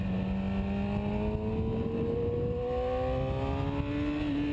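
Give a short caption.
Yamaha YZF-R6's inline-four engine on track, heard from the handlebars.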